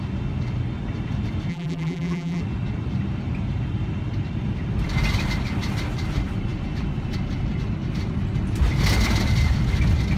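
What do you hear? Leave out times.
Cabin noise inside a Boeing 777-300ER airliner landing: a steady drone on final approach.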